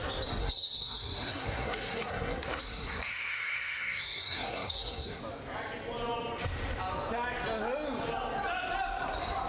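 Indoor basketball game sound: a basketball bouncing on a hardwood court amid players' and spectators' overlapping voices and calls, echoing in the gym.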